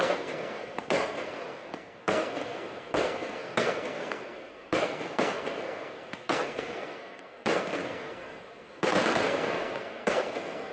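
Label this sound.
fireworks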